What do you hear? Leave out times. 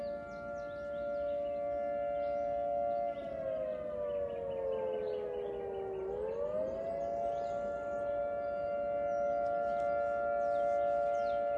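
Federal Signal 2T22 dual-tone outdoor warning siren sounding its two-note chord during a routine monthly test. The chord holds steady.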